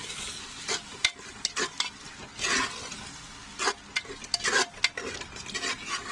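A metal spoon stirring and scraping beaten curd into the masala inside a pressure cooker, in irregular strokes over the sizzle of the cooking masala.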